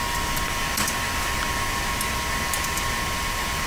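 A few scattered, faint clicks of a computer mouse and keyboard, the clearest about a second in, over faint room noise.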